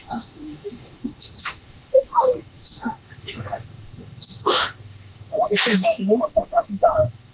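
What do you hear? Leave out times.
Forest birds chirping.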